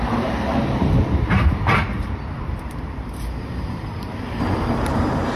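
Outdoor street noise: a steady low rumble with a light hiss, and two short sharp sounds about two seconds in.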